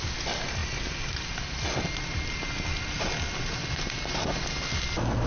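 Hogfish fillets and spiny lobster tails sizzling on a gas grill, an even hiss with small crackles. Near the end a low steady hum comes in.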